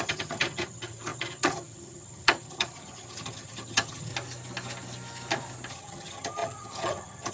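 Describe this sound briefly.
Metal kitchen tongs clicking and scraping against a small aluminium llanera held over a gas burner while sugar caramelizes in it.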